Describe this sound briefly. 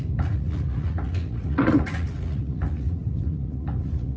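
Knife cutting the skin off a bone-in ham on a cutting board: scattered light taps and scrapes.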